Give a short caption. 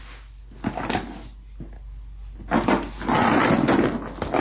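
Handling noise as a leather handbag is turned and moved about on its cardboard box.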